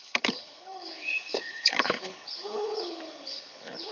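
Small splashes and knocks of water in a metal basin as a baby monkey is bathed, with faint soft calls and birds chirping repeatedly in the background.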